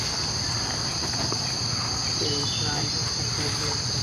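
Steady, high-pitched chorus of insects droning without a break, with a few faint short calls or voices far off late on.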